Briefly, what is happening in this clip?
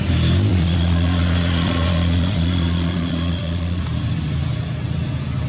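A motor engine running steadily at close range.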